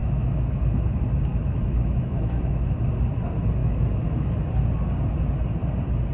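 A JR West 323 series electric train running, heard from inside the front car: a steady low rumble of wheels on rail, with a few faint clicks.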